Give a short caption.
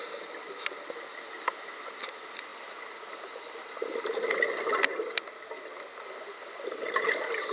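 Scuba diver's regulator breathing underwater.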